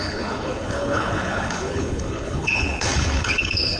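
Badminton players' court shoes squeaking on a hardwood gym floor: several short, high squeaks in the last second and a half, with a sharp smack about three seconds in, over the echoing chatter of a busy hall.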